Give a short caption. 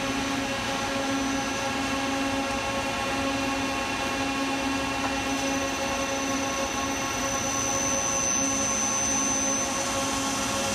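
Nakamura-Tome TW-10 CNC lathe running with a steady machine hum.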